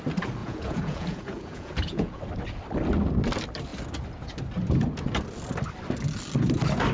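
Wind buffeting the microphone and the rustle and knocks of a handheld camera being moved about aboard a small boat at sea, in irregular surges with several sharp bumps.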